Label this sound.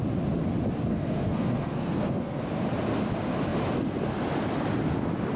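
ocean waves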